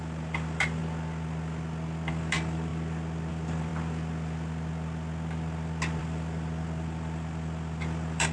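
Steel ruler and combination square knocking against the aluminium sole and blade area of an electric hand planer: four sharp metallic clicks spread out over several seconds. A steady low hum runs underneath.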